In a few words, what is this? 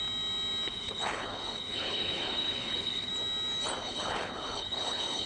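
cockpit warning tone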